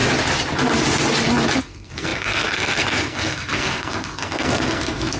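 Paper gift wrap and a paper gift bag rustling and crinkling as a present is pulled out and unwrapped, with a short break about one and a half seconds in.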